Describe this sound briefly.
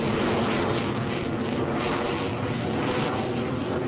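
F-22 Raptor fighter jet's twin turbofan engines, loud and continuous as the jet flies its display.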